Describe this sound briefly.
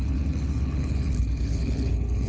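Off-road vehicle driving over sand, picked up by a camera on its hood: a steady low engine and drivetrain rumble.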